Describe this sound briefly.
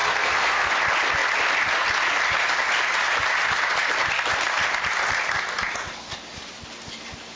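Audience applauding.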